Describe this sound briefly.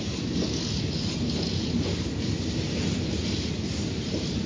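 Passenger coaches of a departing Thai rapid train rolling steadily past on the platform road: a continuous rumble of steel wheels on the rails with repeated clicks over the rail joints.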